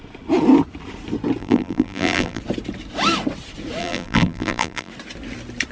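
Handling noises from rummaging in a handbag inside a car: soft rustles, with two sharp clicks about four and a half seconds in, and a few short rising-and-falling tones.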